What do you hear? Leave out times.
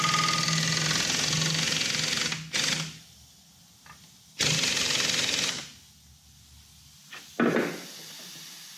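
Pneumatic impact wrench running on the lug nuts of an International Harvester 1086 tractor's rear wheel. It runs in two bursts.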